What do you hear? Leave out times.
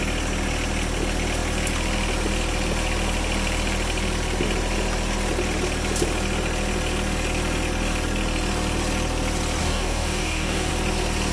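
Engine of a loading machine running steadily at idle, with a few faint knocks over it.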